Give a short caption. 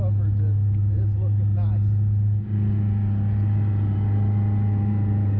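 Yamaha 90 hp outboard motor running steadily with the boat under way: a constant low drone.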